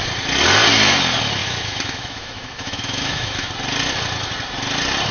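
TVS Star City Plus 110 cc single-cylinder four-stroke engine running at idle, revved up once about half a second in and dropping back, with smaller swells later. With its new timing chain fitted it sounds very good.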